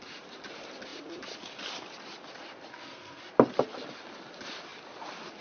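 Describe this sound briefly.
Hand trigger spray bottle spritzing package-bee cages, a run of short hissing sprays with rubbing and handling noise.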